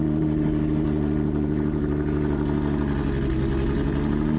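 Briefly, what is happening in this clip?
Homemade 5-litre V12 land speed race engine starting.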